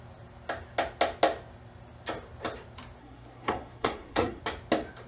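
A rubber hammer tapping the connecting-rod cap bolts of an LS V8. The sharp, ringing taps come in quick groups of three or four, starting about a second in. The light blows knock the rod cap loose from its press-fit dowels, and the tone of the taps changes as the cap separates.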